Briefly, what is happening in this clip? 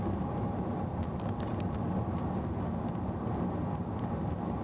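Steady low rumble of engine and rolling noise inside the cabin of an Airbus A380 slowing down and taxiing after touchdown, with a faint steady whine above it.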